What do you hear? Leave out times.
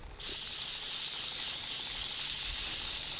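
Aerosol spray-paint can hissing in a steady spray.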